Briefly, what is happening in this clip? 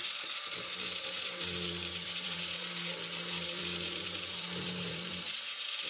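Electric angle grinder driving a core cutter (hole saw) through the plastic wall of a water tank.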